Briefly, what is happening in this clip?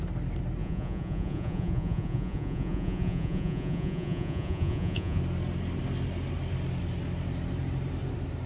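Trailer truck driving along the road: a steady low drone of its diesel engine and road noise.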